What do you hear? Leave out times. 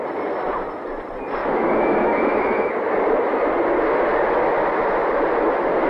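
Steady rumbling clatter of a roller coaster train running along its wooden track.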